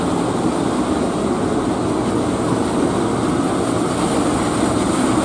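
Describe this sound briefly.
Outrigger fishing boat's diesel engine running hard under load as the boat pushes through the surf, a steady dense rumble mixed with the wash of waves.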